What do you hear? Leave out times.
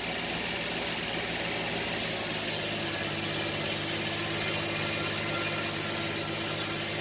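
Sawmill engine running steadily.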